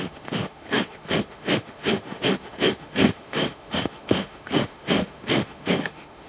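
Two-handled scraper pushed across a reindeer skin stretched over a wooden stump, in quick, even strokes about two and a half a second, stopping near the end. It is scraping loose flesh off the tanned skin to give it a smooth surface.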